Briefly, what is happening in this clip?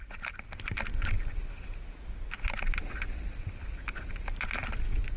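Snow crunching and hissing under a skier or snowboarder descending a powder run, coming in crackling bursts several times, over a steady low rumble of wind on the microphone.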